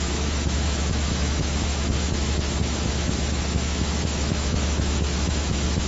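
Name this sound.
electrical hum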